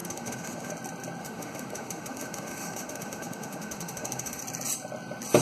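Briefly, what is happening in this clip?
Eggbot egg-drawing plotter at work: its stepper motors hum steadily as they turn the egg and move the pen.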